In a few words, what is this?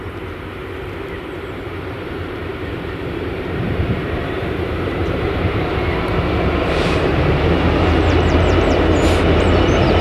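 freight train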